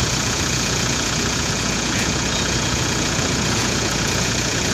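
Steady wind noise on the microphone, a low rumble with a hiss above it.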